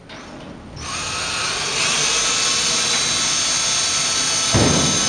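Cordless drill driving sheet metal screws into a sheet metal furnace plenum. The motor whine starts about half a second in and holds steady. Near the end a rougher, lower sound joins it, and then the drill stops.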